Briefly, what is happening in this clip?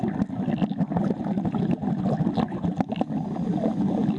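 Underwater wet arc welding: the electrode arc crackles and bubbles steadily as a weld is run on a steel plate.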